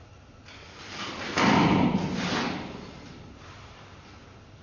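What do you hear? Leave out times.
A taekwondo athlete's forceful breathing while performing the Keumgang poomsae.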